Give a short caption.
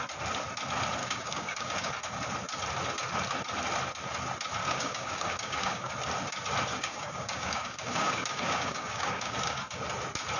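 Motorised cashew-nut shelling machine running steadily, with a constant whine and a dense, irregular clicking and rattling of cashew nuts and shells going through it.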